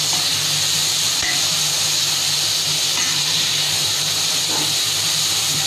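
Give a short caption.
Sliced onions sizzling steadily in hot oil in a nonstick pan, sautéing until soft, with a few light scrapes of a spatula stirring them. A low steady hum runs underneath.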